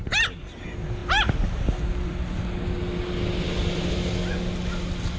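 A small shaggy dog yips twice, sharp and high, about half a second and a second in. Then a steady low hum and rushing noise carry on underneath.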